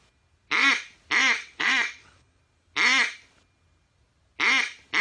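Duck Commander Inferno double-reed duck call blown in quacks: a string of three quick quacks about a second in, a single quack around three seconds, then two more near the end. The call has a raspy, soft tone from its soft plastic body.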